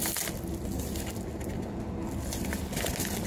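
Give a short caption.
Padded kraft bubble mailer being torn and pulled open.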